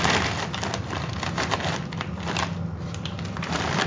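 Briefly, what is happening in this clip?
Paper microwave popcorn bag crinkling and rustling in repeated bursts as it is pulled open by hand, with two sharp paper snaps.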